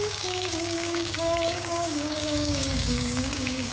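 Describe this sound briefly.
Oil sizzling loudly as chopped tomatoes, ginger and curry leaves fry in an aluminium kadai and are stirred with a metal spatula.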